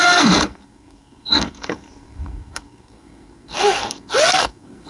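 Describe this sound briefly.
Black+Decker cordless drill/driver driving screws into plywood.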